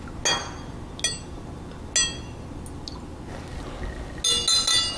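A metal table knife clinking against a glass measuring cup of vinegar as it is stirred. Three single ringing clinks about a second apart, then a quick run of several clinks near the end.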